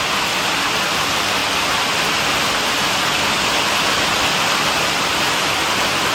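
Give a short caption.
Steady rain hiss.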